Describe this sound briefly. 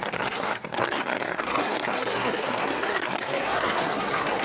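Wind rushing over a chest-mounted camera's microphone while riding a scooter.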